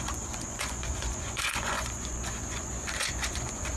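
Dried luffa gourd skin being peeled off by hand, giving three short, dry crackles about a second apart, the loudest near the middle.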